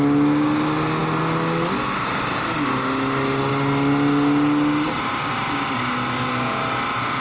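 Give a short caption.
Swapped VW 2.0 TFSI four-cylinder with an upgraded TTE 485 turbocharger running at full load on a chassis dyno during a power measurement run.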